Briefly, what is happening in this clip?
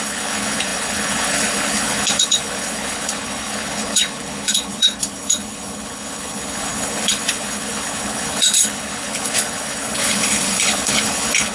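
Chopsticks stirring beef and vegetables in a cooking pot.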